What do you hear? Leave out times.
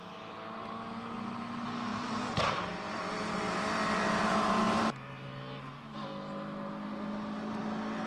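Race car engines at full throttle as hillclimb cars drive past one after another, in several separate passes cut together. Each engine note grows louder as the car approaches, and the note falls in pitch as a car goes by.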